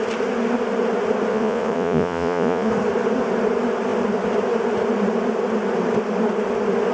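Swarm of honeybees buzzing steadily close around the beekeeper, a dense, continuous hum of many bees at once.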